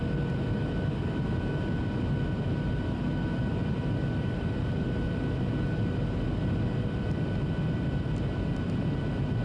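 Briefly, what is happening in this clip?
Steady cabin noise of a Boeing 737-800 descending on approach, heard from a seat over the wing. There is a low rush of airflow and the hum of its CFM56-7B turbofan engines, carrying several steady whining tones.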